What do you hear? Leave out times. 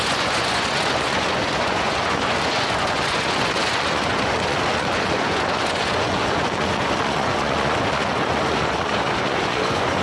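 Speedboat running at speed: a steady, unbroken engine drone mixed with rushing water and wind buffeting the microphone.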